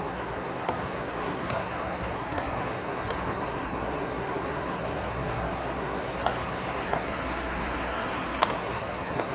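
Steady, distant jet-engine noise from a Boeing 747-400 freighter taxiing at low power, with a few short clicks and chirps scattered through.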